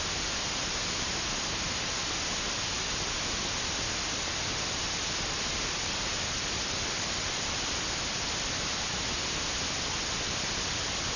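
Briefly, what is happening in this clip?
Steady, loud rushing hiss of airflow over a camera mounted outside a high-wing light aircraft in cruise flight, with no distinct engine or propeller tone standing out.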